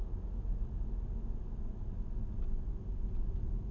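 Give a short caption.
Steady low rumble of a car on the move, with road and engine noise heard from inside the cabin.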